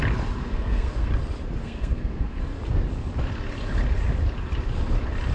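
Wind buffeting the camera microphone: a loud, unsteady low rumble with a hiss over it.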